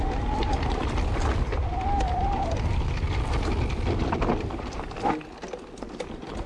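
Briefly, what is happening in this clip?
Wind buffeting the action-camera microphone while an electric mountain bike rolls fast over a gravel singletrack, its tyres rumbling and its frame and parts clattering over the bumps.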